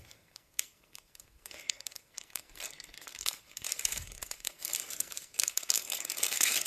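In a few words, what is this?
plastic bag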